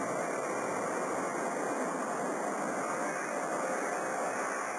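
Jet engine noise from a United Airlines McDonnell Douglas DC-10-20 trijet on the runway: a steady rushing sound that holds at one level.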